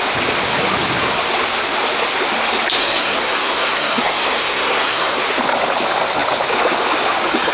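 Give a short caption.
Steady rush of a flowing stream.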